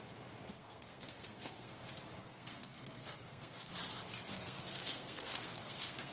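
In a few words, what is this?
hay rustling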